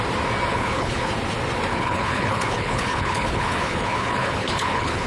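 Steady drone of honeybees flying around the hive, with a few light clicks from hands on the wooden hive box and smoker.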